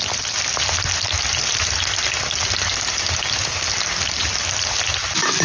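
Sliced shallots sizzling in hot oil in a metal kadai, with small crackles and pops. Near the end a perforated metal ladle starts stirring them, scraping against the pan.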